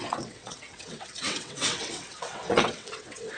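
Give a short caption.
Several young pigs grunting in short, irregular bursts as they move and feed around the pen.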